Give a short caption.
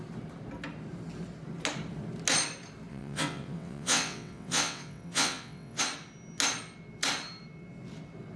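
Hand hammer striking red-hot steel held upright in a blacksmith's leg vise.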